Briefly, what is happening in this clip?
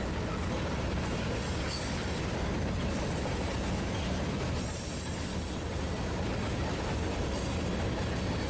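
Steel wheels of a freight train's tank cars rolling past on the rails, a steady loud rumble with clickety-clack from the rail joints.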